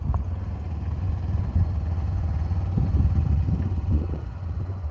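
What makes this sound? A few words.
motorcycle engine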